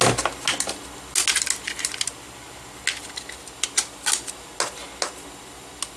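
Irregular sharp plastic clicks and taps, the loudest near the start and about a second in. They come from a 2.5-inch laptop hard drive being fitted into a clear plastic USB enclosure and its USB cable being plugged in.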